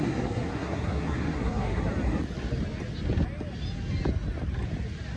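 Indistinct voices of people over a steady low rumble.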